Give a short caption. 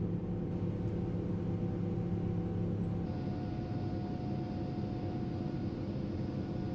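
Steady jet airliner cabin noise during the climb after take-off: engine hum with several constant tones over the rush of air, as heard inside the cabin.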